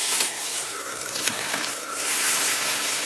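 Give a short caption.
Oil sizzling in a non-stick frying pan as wide rice noodles.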